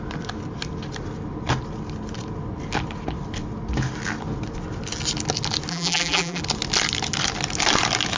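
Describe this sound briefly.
Hands opening a sealed cardboard trading-card box and its foil card packs: scattered bursts of tearing and crinkling, with quiet stretches between them.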